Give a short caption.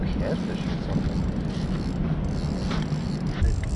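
Small ice-fishing reel ratcheting as a big hooked fish is played on a short rod, over a steady low rumble of wind on the microphone.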